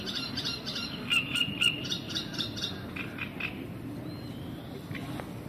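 Frogs croaking from the reeds in a quick series of short, harsh notes, with bird calls mixed in, over a low steady background rumble. The croaking dies away about three and a half seconds in.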